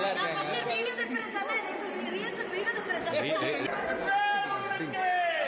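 Several women chattering excitedly over one another, then one high voice holding a long call for the last second and a half, its pitch falling away at the end.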